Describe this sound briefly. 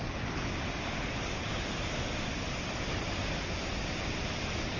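Heavy river water rushing over a waterfall and through a narrow rock gorge and rapids: a loud, steady, unbroken roar.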